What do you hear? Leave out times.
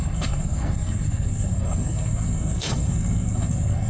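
Crickets chirping in a continuous high trill over a low steady rumble.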